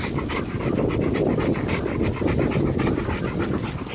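German Shepherd panting rhythmically while running beside a bicycle.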